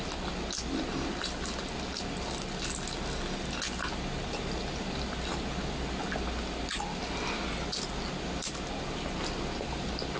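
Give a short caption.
Close-up chewing and eating noises: wet mouth clicks and smacks while chewing braised pork humba and rice, with a few sharper clicks now and then over a faint low hum.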